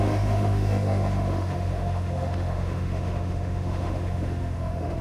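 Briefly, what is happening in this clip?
Twin piston engines of a Britten-Norman Islander running steadily at low taxi power, heard from inside the cockpit, with a deep propeller drone.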